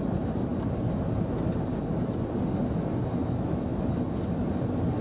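Steady rush of airflow and engine noise inside the flight deck of a Boeing 737-300 on final approach, with a faint steady high tone.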